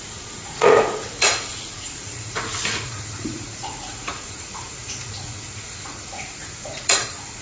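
Onion, ginger and garlic masala sizzling softly in oil in a steel kadai, stirred with a spatula, with three sharp metallic clinks against the pan: two about half a second in, half a second apart, and one near the end.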